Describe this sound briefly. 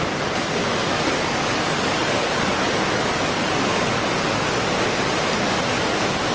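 Steady, even noise of a fish-processing line's conveyors and machinery running, with a faint high whine held throughout and no distinct knocks or rhythm.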